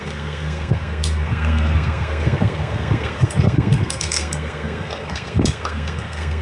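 A person biting into a crisp slice of green mango and chewing it, with a cluster of sharp crunchy clicks about three and a half seconds in and a few single clicks elsewhere, over a steady low hum.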